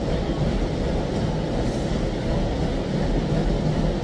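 Steady low rumble and hiss of gym room noise, with a faint click at the very start.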